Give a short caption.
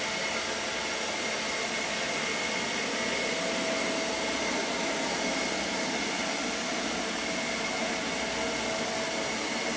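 ILIFE V5S robot vacuum running with a steady whir and a thin high whine.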